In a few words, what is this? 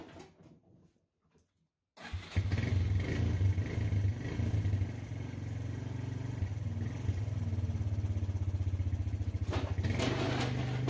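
ATV engine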